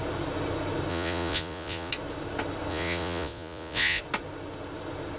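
Dice and plastic game pieces handled on a board-game board: scattered light clicks, with a short rattling clatter about three and a half seconds in, over a steady low hum.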